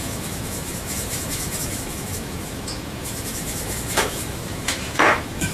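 Salt sprinkled from a small shaker over vegetables in a slow cooker, a faint light rasping. Near the end come two sharp clicks as the shaker is set down on the countertop.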